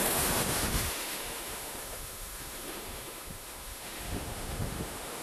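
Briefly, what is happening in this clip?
Small sea waves breaking and washing up a pebbly shore.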